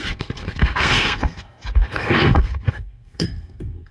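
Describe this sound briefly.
A handheld phone being moved about and set in place: several sharp knocks and rubbing on the microphone, among short rushes of breathy noise.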